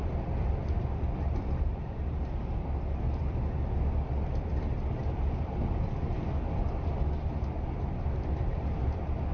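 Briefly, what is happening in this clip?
Steady road and engine noise heard inside a moving motorhome's cab.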